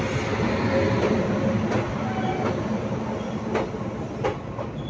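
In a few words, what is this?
train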